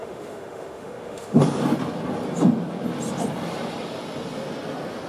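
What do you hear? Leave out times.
Underwater explosion played over a hall's loudspeakers.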